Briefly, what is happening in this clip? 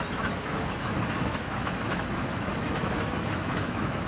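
East Broad Top steam locomotive hauling freight cars across a steel girder bridge: the steady, even noise of the train running.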